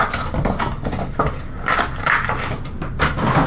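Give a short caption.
Packaging of hockey card retail boxes and packs crinkling and tearing as they are opened, in irregular crackles and rips of varying loudness.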